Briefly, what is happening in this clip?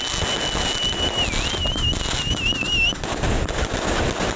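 Fireworks going off: a dense, irregular run of crackling pops and bangs.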